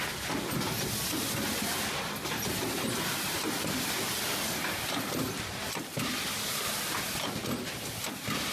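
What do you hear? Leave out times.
Auro AMP 500 automatic form-fill-seal pouch packing machine running while it fills and seals pouches of pulses.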